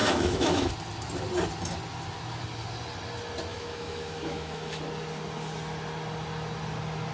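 A short rush of noise, then a steady low machine hum that sets in about three seconds in and holds level.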